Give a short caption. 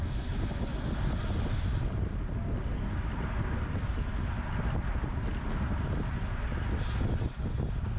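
Heavy wind noise buffeting the microphone of a road bike riding at speed, over a steady rush of tyre and road noise.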